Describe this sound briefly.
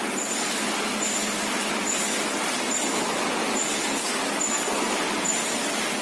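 Roll mesh welding machine running steadily.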